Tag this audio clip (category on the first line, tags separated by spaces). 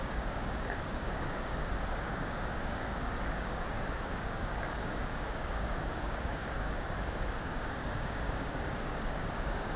Soundscapes > Nature
modified-soundscape alice-holt-forest raspberry-pi Dendrophone phenological-recording weather-data field-recording sound-installation data-to-sound soundscape nature natural-soundscape artistic-intervention